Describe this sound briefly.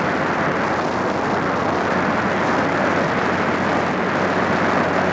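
Steady wind noise on the microphone of a moving Honda Rebel 250 motorcycle, with the bike's air-cooled parallel-twin engine running evenly underneath at cruising speed.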